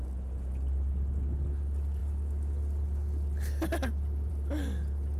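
A steady low motor hum, with two short falling calls about three and a half and four and a half seconds in.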